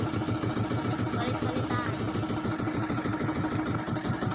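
Small fishing-boat engine idling steadily, with an even low pulse.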